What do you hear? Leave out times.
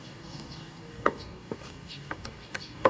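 Cleavers chopping chicken and garlic on wooden chopping boards.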